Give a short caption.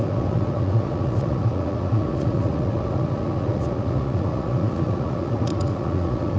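Steady machine hum with several held tones, with faint scattered clicks of metal tweezers picking and placing tiny surface-mount parts.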